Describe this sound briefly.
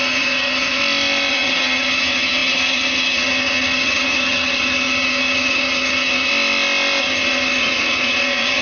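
Raimondi Jollyna tile saw running steadily under power, its electric motor and blade giving a constant whine while cutting a 46° bevel along a ceramic tile.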